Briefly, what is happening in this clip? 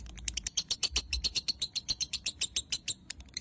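Lovebird giving a long, rapid chattering trill ('ngekek panjang') that runs on without a break, with an intermittent low rumble underneath.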